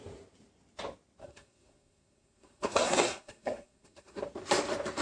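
A kitchen utensil drawer being handled off to the side while a fork is fetched: a few light knocks, then two spells of metal cutlery clattering and rattling, the second one longer. The clatter stops abruptly near the end.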